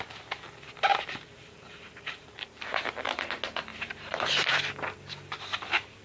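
Pages of a hardcover picture book being handled and turned: paper rustling with a string of small clicks and taps, loudest about half a second in and again near the middle as the page flips over.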